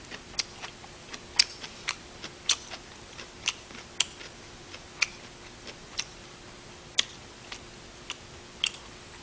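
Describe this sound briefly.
A person chewing food with the mouth close to the microphone.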